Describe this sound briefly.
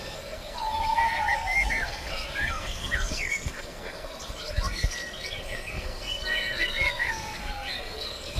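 Many songbirds chirping and trilling together in a forest soundscape, over a steady low drone.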